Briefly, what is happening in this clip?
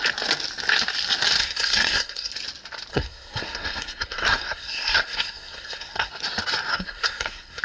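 Plastic and foil wrappers crinkling and tearing with sharp clicks and rustles as a Yu-Gi-Oh! booster box is opened, its booster packs torn open and the cards handled.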